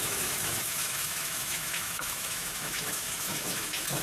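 French toast frying in melted butter in a nonstick pan, sizzling steadily. A few light clicks come from the plastic spatula pressing it, about two seconds in and near the end.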